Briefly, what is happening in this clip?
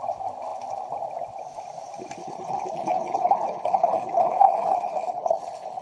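Underwater recording.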